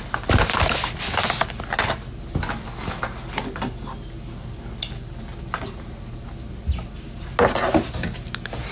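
Handling noise close to the phone's microphone: clicks, knocks and rustling as things are moved about, busiest about half a second in, with one sharp knock near the end.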